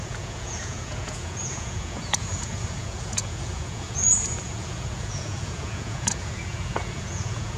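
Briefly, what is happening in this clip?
Outdoor ambience.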